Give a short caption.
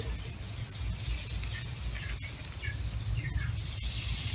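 Outdoor ambience.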